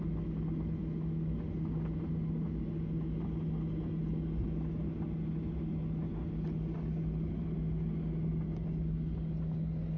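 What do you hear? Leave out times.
Airliner cabin noise heard from a window seat: a loud, steady engine drone with a strong constant low hum, while the plane is on the ground among other aircraft.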